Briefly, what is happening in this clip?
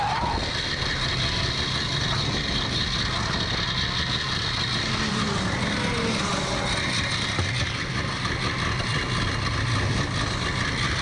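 Hirth two-stroke kart engine running at high revs at speed.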